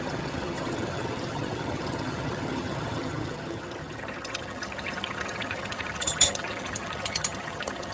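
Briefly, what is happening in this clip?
Pork spare ribs and potatoes in tomato sauce simmering and bubbling in a frying pan. A few sharp clinks of a metal spoon against the pan.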